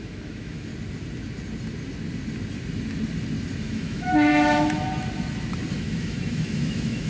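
Diesel locomotive sounding one short horn blast, under a second long, over a low rumble that grows steadily louder as the freight train approaches.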